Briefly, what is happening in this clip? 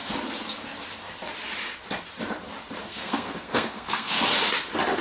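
Cardboard box and styrofoam packing being handled and pulled apart.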